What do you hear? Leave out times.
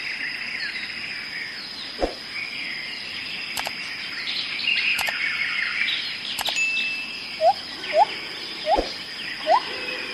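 Small birds chirping and twittering in the background.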